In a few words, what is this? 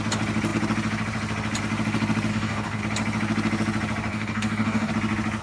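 boat engine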